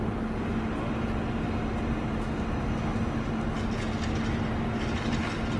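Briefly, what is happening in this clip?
ICE 3 high-speed electric train pulling in along the platform and slowing to a stop. The running noise swells as it passes close, with a couple of sharp clicks and whines that fall in pitch as it slows.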